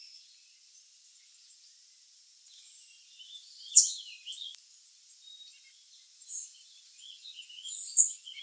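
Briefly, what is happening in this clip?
Birds chirping: a handful of sharp, high calls spread through.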